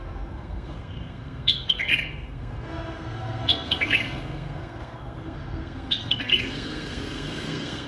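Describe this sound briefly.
White-eared bulbul singing.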